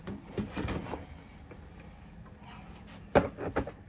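Metal bread tin knocking on a kitchen bench as the baked loaf is turned out of it: a few soft knocks about a second in, then three sharp knocks close together near the end.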